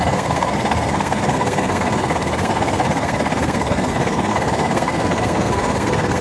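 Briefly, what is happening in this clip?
Loud, steady aircraft engine noise with a few whining tones over a rushing roar.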